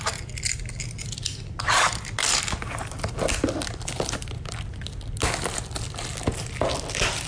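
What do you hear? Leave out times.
Plastic shrink-wrap being torn and crinkled as a sealed trading card box is opened, with cardboard sliding and rubbing as the inner box is pulled out: a string of irregular rips and rustles.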